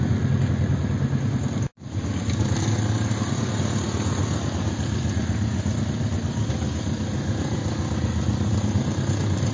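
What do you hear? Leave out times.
Homemade tractor's Lifan 6.5 hp single-cylinder four-stroke engine running steadily as it drives along a dirt track with two riders aboard.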